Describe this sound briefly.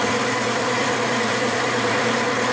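Clausing metal lathe running steadily with a hum and whine while a cutoff tool plunge-cuts a groove into the spinning steel shaft.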